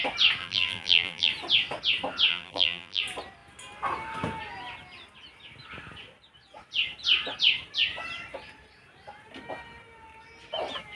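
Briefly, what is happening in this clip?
Domestic chickens clucking and calling.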